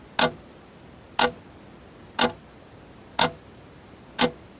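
Clock ticking: single sharp ticks, one each second, five in all.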